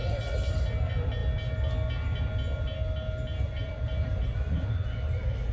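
Diesel locomotive sound: a steady, deep engine rumble, with a held horn-like chord of steady tones through the middle.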